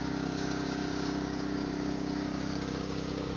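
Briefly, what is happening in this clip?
Small engine of a walk-behind power tiller running at a steady speed, driving a generator attachment. The pitch stays even and the sound is loud.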